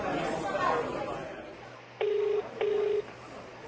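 Crowd chatter, then a telephone ringback tone: two short, low steady tones in quick succession a little past halfway, the double-ring cadence of a call ringing at the other end of the line.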